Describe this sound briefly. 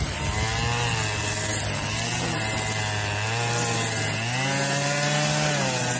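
STIHL two-stroke brush cutter with a metal blade running at high speed through long grass.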